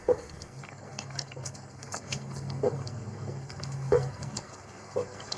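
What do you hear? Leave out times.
A wooden spatula stirs thick chicken curry in a steel pot, with wet squelching and irregular soft knocks of the spatula against the pot.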